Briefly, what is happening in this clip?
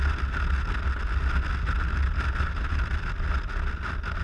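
Steady wind and road noise of a Suzuki Burgman 650 maxi-scooter ridden at speed, with a deep wind rumble on the microphone and the engine's drone underneath.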